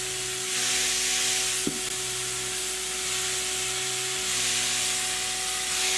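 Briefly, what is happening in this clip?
Small DC hobby motor spinning a plastic propeller: a steady motor whine over a rushing hiss of air that swells and fades.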